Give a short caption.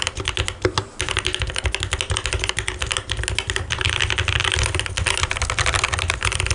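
Quantrik Kyuu mechanical keyboard with a brass plate and lubed, filmed Key Dot Co Tangerine linear switches being typed on steadily: a continuous run of high-pitched keystrokes.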